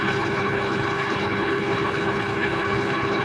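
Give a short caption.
Speedboat engine running steadily at cruising speed, heard from inside the boat's cabin.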